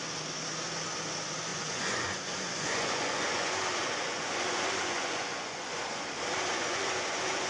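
Toyota four-cylinder gasoline engine, freshly fitted with a new cylinder head, running: it idles steadily, then the sound changes and grows louder about two seconds in, as if the engine is revved. A wavering whine is heard in the second half.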